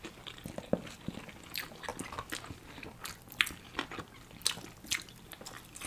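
Close-miked eating of sushi rolls: chewing and biting, with scattered short sharp clicks, the loudest about three and a half and four and a half seconds in.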